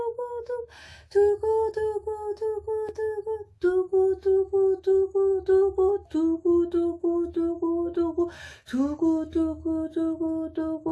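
Ocarina playing a descending scale in quick repeated tongued eighth notes, double-tongued "du-gu du-gu". Each note is repeated about eight times before stepping down, for about five steps. There are quick breaths about a second in and near the end.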